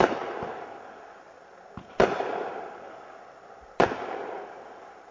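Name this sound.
fireworks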